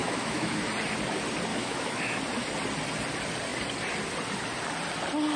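Steady rush of water flowing over rocks in a shallow stream. A brief voice sound comes in near the end.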